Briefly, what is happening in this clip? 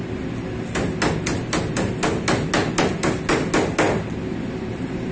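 Metal meat mallet pounding raw chicken breast flat on a plastic cutting board. A few blows, a short pause.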